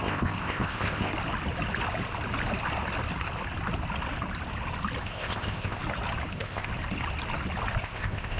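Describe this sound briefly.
Water lapping and rippling against a kayak hull.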